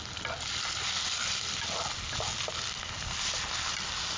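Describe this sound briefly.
Sliced onions and green chillies with chilli powder sizzling in oil in a wok, stirred and scraped with a wooden spatula.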